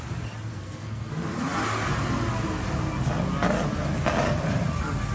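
Car traffic passing, with engine and tyre noise swelling about one and a half seconds in and an engine briefly accelerating.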